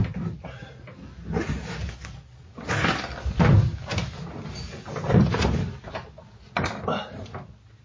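A person crawling on hands and knees into a cramped loft eaves space over cables and timber: irregular knocks, bumps and scraping, the loudest knock about three and a half seconds in.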